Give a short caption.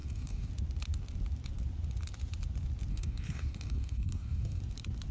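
Pile of dry leaves burning, with frequent sharp, irregular crackles and pops over a steady low rumble.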